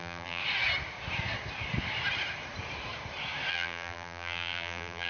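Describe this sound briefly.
Wild birds calling over and over.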